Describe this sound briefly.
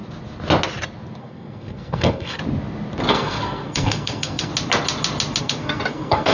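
Kitchen knife cutting king oyster mushrooms on a cutting board: a few single sharp chops.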